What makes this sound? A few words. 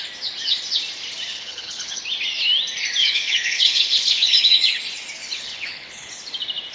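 birds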